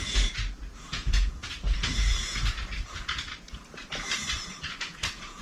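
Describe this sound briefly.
Irregular scrabbling, rustling and clicking from a small dog squirming in a person's arms during a seizure-like episode, with a few soft handling thumps.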